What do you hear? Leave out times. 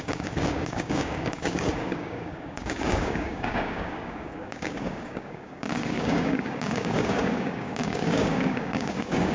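Daytime fireworks going off in a dense, rapid barrage of bangs and bursts with a few heavier booms among them.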